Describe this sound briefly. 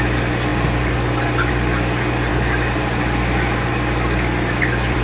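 Turtle aquarium's air bubbler and pump running: a steady low hum under a constant watery fizz, with scattered small pops of bubbles breaking at the surface.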